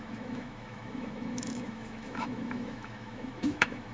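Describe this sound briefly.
Small metal parts of a Chinon FZ-357 floppy drive and a small screwdriver being handled.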